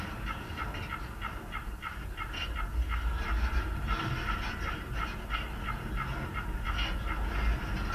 Utena, Lithuania, rusted wire
contact microphones on a rusty wire